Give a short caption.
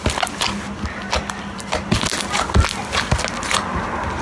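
Hands stretching, folding and squeezing foam bead slime, giving irregular sharp crackles, pops and crunches.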